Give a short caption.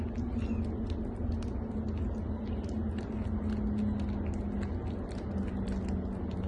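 A kitten licking and chewing, with many quick wet smacking clicks, over a steady low hum.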